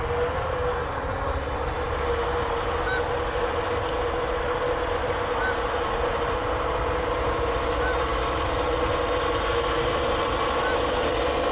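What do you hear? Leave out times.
R/C Lunar Module quadcopter in flight, its motors and propellers giving a steady whirring hum whose pitch wavers as the throttle changes.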